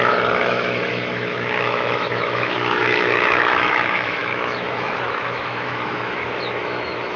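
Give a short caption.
Twin-engine propeller aeroplane taking off.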